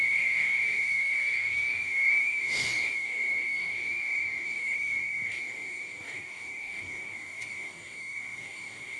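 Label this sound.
cricket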